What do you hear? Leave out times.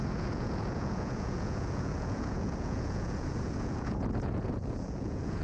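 Freefall wind rushing over a skydiver's body-worn camera microphone: loud, steady buffeting air noise.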